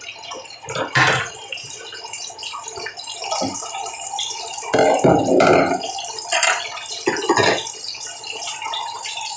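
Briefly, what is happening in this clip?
Fish cake frying in hot oil in a pan, a steady sizzle, with scattered clacks and scrapes of a metal utensil against the pan.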